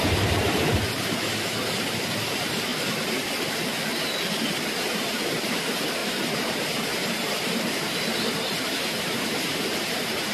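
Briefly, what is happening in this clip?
Steady outdoor forest ambience: an even hiss with no distinct events.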